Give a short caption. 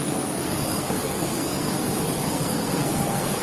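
Steady high-pitched insect chorus.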